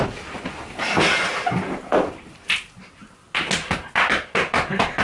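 Stifled, breathy laughter in a fast run of short gasps, about five a second, after a few scattered sharp taps and rustles; it cuts off suddenly near the end.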